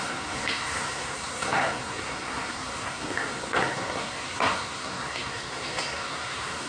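Potato-and-vermicelli nests deep-frying in hot oil in an iron kadhai, a steady sizzle. A metal slotted spoon clicks against the pan several times as the nests are turned.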